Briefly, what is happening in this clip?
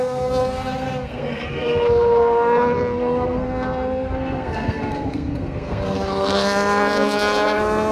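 Race car engines accelerating hard along the straight.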